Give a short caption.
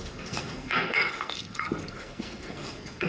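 Metal tuna can and its pressed-in lid clinking and scraping against a small glass bowl as the tuna juice is squeezed out. There are several sharp clinks.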